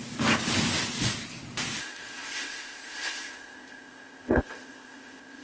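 Soft rustling and movement sounds of a person stepping up beside a bed, then a single sharp thump about four and a half seconds in, the loudest sound.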